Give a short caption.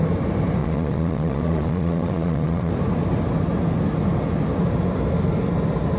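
Perkins diesel engine of a Vögele Super 1800-2 asphalt paver running steadily at a constant speed, with a thin steady whine over it.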